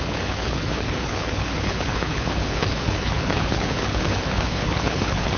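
Steady hiss of an old film soundtrack, with no other sound standing out.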